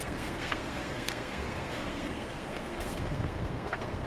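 Steady background noise with wind rumbling on the camera microphone, and a few faint clicks scattered through it.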